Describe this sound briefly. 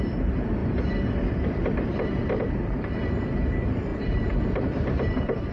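Passenger train rolling along at a steady level.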